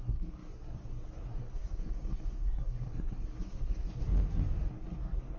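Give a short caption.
R46 subway car running on the track, heard from inside the car: a loud, steady low rumble of wheels and car body.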